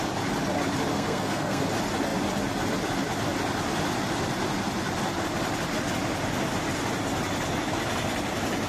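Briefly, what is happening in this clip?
Plasser RM-900 ballast cleaning machine working: its engines run steadily while the excavating chain digs and carries track ballast under the sleepers, a loud continuous machine noise with no let-up.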